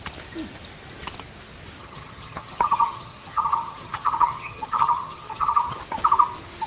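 A bird calling over and over, starting about two and a half seconds in: each call is a short stutter of three or four quick notes, repeated about three times every two seconds. Faint clicks come before it.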